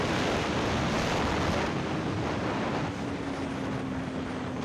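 Heavy wind rush on the microphone of a KTM RC 200 single-cylinder motorcycle riding at about 100 km/h, with a steady engine note underneath.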